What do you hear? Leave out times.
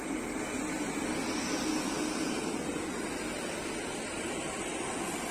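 LHB coaches of an express train rolling out of a station: steady wheel-and-rail noise that slowly builds in loudness.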